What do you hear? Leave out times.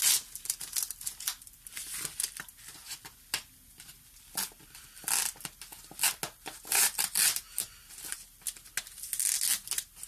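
Packing tape being peeled and ripped off a paper-wrapped parcel, in irregular bursts of ripping with paper crinkling in between.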